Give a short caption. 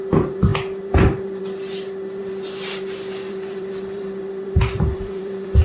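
Footsteps of lug-soled Tamaris leather ankle boots on a laminate wood floor.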